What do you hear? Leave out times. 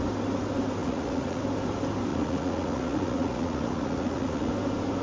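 Steady low hum of a motor-driven appliance running in a small room, unchanging in pitch and level.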